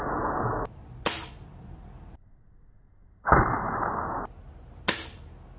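Air rifle firing lead hollow point pellets into a clay block: two sharp cracks about four seconds apart. Each comes about a second after a muffled, drawn-out version of the shot lasting about a second, which sounds like a slowed-down replay.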